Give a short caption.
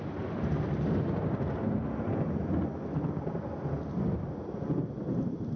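Thunder following a lightning strike.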